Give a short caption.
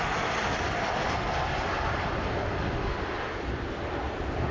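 Boeing 737 jet airliner landing.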